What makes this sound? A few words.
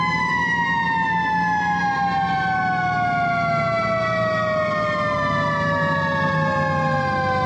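fire siren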